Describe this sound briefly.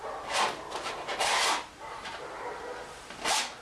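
Dogs barking off and on.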